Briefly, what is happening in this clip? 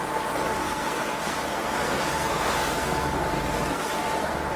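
Water rushing and splashing along a moving boat's hull, with wind.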